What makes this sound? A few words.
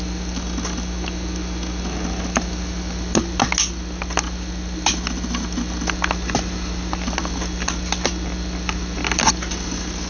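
handling noise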